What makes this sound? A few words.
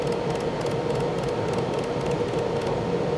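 laser welder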